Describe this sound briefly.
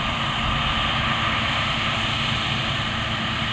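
Claas Lexion 460 combine harvester running under load while cutting and threshing standing grain.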